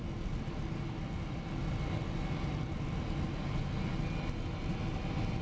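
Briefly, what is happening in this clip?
Steady engine drone and airflow rumble inside the cabin of a Boeing 777 descending to land.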